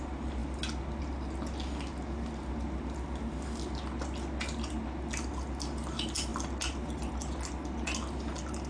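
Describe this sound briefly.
A person eating yangnyeom fried chicken with chopsticks: scattered small clicks and chewing noises over a steady low hum.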